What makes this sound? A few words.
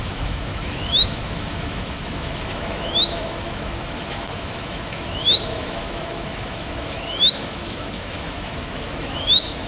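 bird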